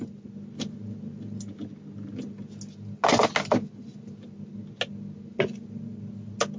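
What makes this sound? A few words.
cable handling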